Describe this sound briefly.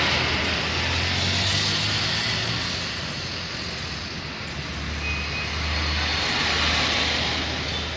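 Road traffic with heavy trucks and motorcycles driving by. Their engines rumble in several passing waves.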